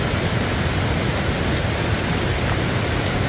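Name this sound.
stream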